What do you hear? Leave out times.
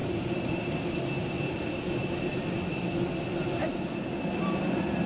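Parked jet aircraft on an airport apron with its engine running.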